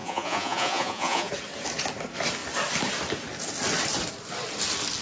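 Cardboard packaging being handled and opened by hand: irregular light taps and scrapes. From a little past halfway, a plastic bag crinkles as the boxed air filter is pulled out in its wrap.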